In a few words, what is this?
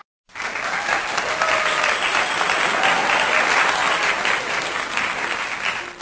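applause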